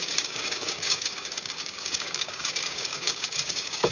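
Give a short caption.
A Zwartbles sheep munching on the phone, its mouth working right against the microphone.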